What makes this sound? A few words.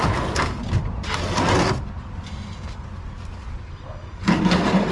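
roof tiles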